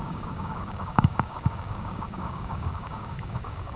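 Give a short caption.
Muffled underwater ambience picked up by a compact camera sealed in a soft plastic waterproof bag: a steady low rumble and hiss with irregular small clicks and taps scattered through it.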